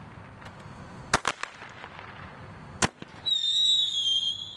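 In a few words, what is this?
Roman candle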